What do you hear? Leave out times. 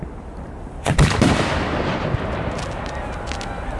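Aerial firework shells bursting.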